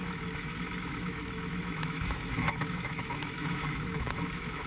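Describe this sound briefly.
Land Rover Defender 90 running steadily as it drives slowly through a shallow river, with water rushing and splashing around the low-mounted camera. Scattered sharp knocks and clicks come throughout.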